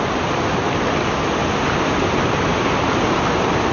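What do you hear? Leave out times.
Steady rushing surf washing onto the beach, an even noise without a break.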